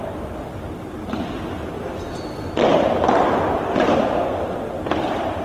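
Padel rally: a padel ball is hit by rackets and rebounds off the court and glass walls, about five sharp hits with the loudest about two and a half seconds in, echoing in a large indoor arena.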